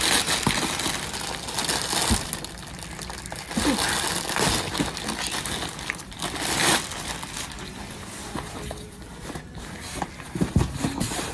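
Plastic packaging crinkling and rustling as a wrapped bag is handled and unwrapped, with one sharp crackle a little under halfway through.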